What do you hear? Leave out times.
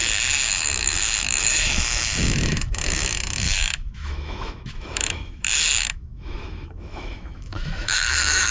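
Fishing reel buzzing under heavy load while a hooked tope is played on braid.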